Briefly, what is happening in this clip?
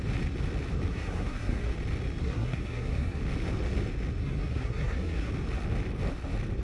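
Race snowmobile running at speed across lake ice, its engine mixed with heavy wind rushing over the microphone.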